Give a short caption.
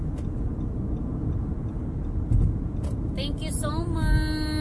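Steady road and tyre rumble inside a car cruising on a highway.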